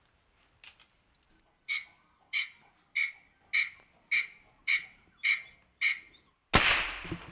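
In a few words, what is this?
squirrel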